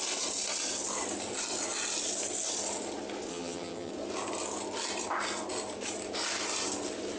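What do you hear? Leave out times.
Aluminium foil crinkling and rustling as a sheet is pulled over a wide pan and pressed down around the rim by hand.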